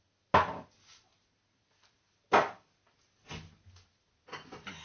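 Kitchen cupboard doors knocking open and shut: three sharp knocks a second or two apart, then a light clatter of crockery near the end as a plate is taken from a wall cupboard.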